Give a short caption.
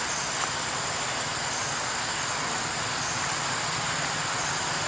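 Steady insect chorus in forest undergrowth: a thin, high, continuous drone over a soft even hiss.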